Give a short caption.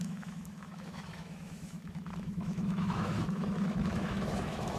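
Daihatsu sedan's engine running at a steady low speed as the car drives down a steep gravel mound.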